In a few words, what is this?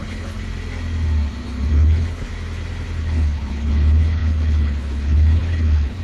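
car engine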